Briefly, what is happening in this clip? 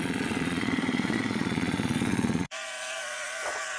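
Tractor engine running steadily.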